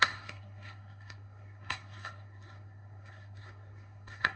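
Wooden peg puzzle pieces clacking and tapping against a wooden puzzle board as a small child handles and fits them in. The sharpest, loudest click comes about a quarter second in, with more clacks near two seconds and shortly before the end, and fainter ticks between.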